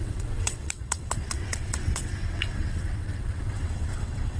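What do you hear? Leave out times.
A small animal calling.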